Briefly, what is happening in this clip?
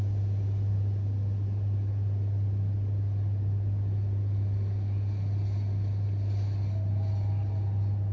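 Mitsubishi high-rise lift car travelling in its shaft: a steady low rumble and rush with a constant deep hum, unchanging the whole time.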